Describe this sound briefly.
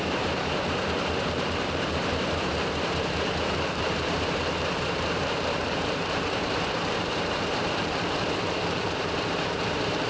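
Ship's main diesel engines running, a loud, steady engine-room din with a fast, even low pulse and a faint high whine.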